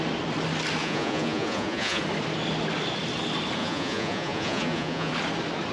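Steady background rumble with a low hum through it, and three short faint clicks or taps.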